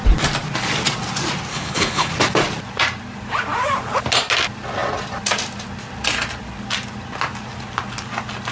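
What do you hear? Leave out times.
Handling sounds of packing: irregular light knocks, clicks and rustles as clothes and packing cubes are pushed into a hard-shell suitcase and toiletries are handled in a plastic-pouched toiletry bag, over a steady low hum.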